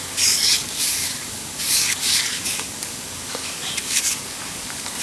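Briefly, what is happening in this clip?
Handling noise from a handheld phone being moved around: scattered scratchy rubbing bursts.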